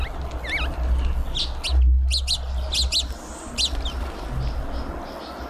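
Small birds at a garden feeder chirping: a few wavering high notes in the first second, then a quick run of short, sharp chirps through the middle, over a low steady rumble.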